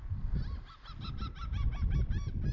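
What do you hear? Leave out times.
A bird calling over and over.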